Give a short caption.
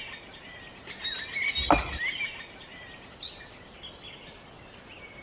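Small birds chirping and singing, with quick runs of short high notes repeated at one pitch.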